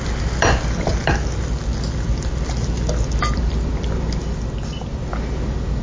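Cooked pasta being tipped from a frying pan onto a ceramic plate and pushed along with chopsticks, with two sharp clicks a little under half a second in and again about half a second later, over a faint low hum.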